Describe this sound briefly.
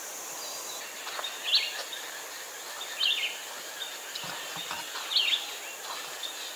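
Forest insects, such as crickets or katydids, keeping up a steady high-pitched chorus.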